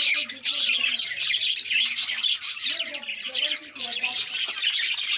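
A flock of budgerigars chirping and chattering without a break, many short high calls overlapping one another.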